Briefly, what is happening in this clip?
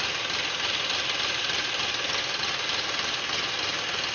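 Massey Ferguson 1035 tractor's three-cylinder diesel engine running steadily while driving a PTO-mounted water pump.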